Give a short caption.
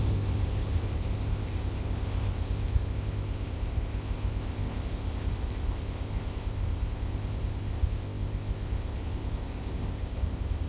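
Straight-piped International DT466E inline-six diesel of a 2007 IC FE bus, heard from the driver's seat while cruising: a steady, deep exhaust drone.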